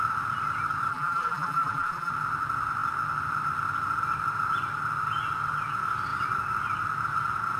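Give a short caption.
Chorus of 17-year periodical cicadas (the northern Illinois brood) calling from the trees: one steady, unbroken shrill drone at a single pitch, with faint short chirps over it.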